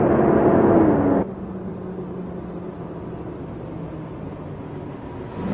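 Freightliner semi-truck driving: a steady engine drone with road noise, louder at first with the engine note sinking a little. About one and a half seconds in it drops abruptly to a quieter, lower drone, then jumps back up to a louder one near the end.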